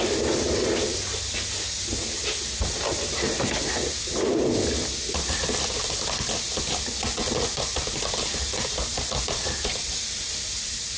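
Laptop keyboard typing in sped-up footage: a fast, dense patter of key clicks, thickest in the second half, with a couple of short muffled sounds in the first half.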